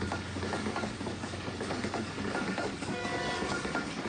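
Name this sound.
train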